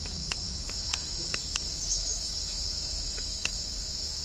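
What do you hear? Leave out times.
Insects shrilling in a continuous high, even drone.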